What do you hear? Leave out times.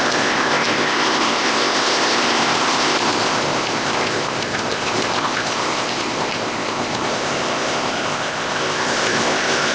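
Sea surf washing over a rocky shore.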